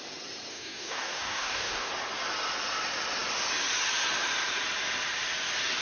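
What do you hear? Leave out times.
Dry ice blaster firing a steady loud hiss of compressed air and dry ice pellets against a car's exhaust muffler.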